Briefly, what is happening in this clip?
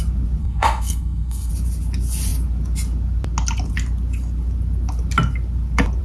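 Kitchen dishes and utensils being handled, with scattered clinks and clicks.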